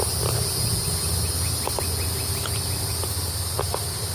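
Steady high-pitched chirring of insects, with a low hum beneath it. A few light knocks come in two quick pairs, about two seconds in and near the end, with a single one between them.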